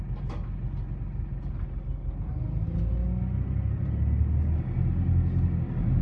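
Alexander Dennis Enviro400 double-decker bus heard from the lower-deck cabin: a low engine and drivetrain rumble that grows louder about two and a half seconds in as the bus pulls away. A few light rattles or clicks of the interior fittings come early on.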